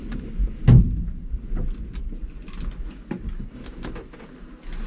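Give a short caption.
Scattered knocks, clicks and shuffling of people and gear moving inside a hunting blind.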